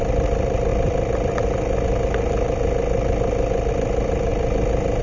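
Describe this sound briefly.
Steady motor hum holding one constant pitch.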